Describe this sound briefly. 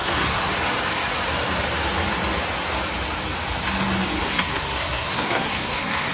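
Marx 994 tinplate toy steam locomotive, fitted with a Marx 333 or 1829 motor, running steadily around tubular three-rail track: a continuous electric-motor whir and rolling rumble of wheels on the metal rails.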